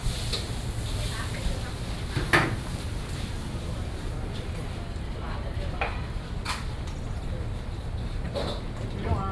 Aly., Lane, Tonghua St. - Walking in a small alley
Walking in a small alley, Traffic noise, Various shops